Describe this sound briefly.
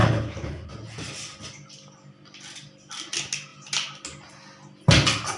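Catfish being handled in a metal kitchen sink: scattered knocks and scrapes.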